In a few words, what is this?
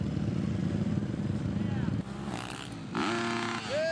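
dirt bike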